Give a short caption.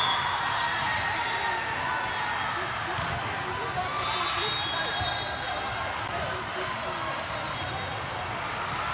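Volleyball being played in a large, echoing tournament hall: a steady din of many voices from spectators and players, with the sharp smacks of the ball being served, passed and spiked during a rally. Short high-pitched tones come and go over the din.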